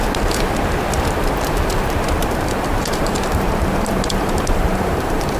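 Open wood fire crackling, with irregular sharp snaps and pops, over a steady low rush of winter storm wind.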